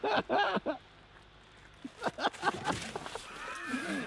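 A man's short, low vocal sounds in the first second, then a pause. From about two seconds in comes a run of short knocks and scuffs as he tumbles out of a car's rear door and falls into the snow on the pavement.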